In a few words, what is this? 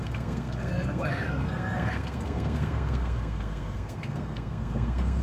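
car interior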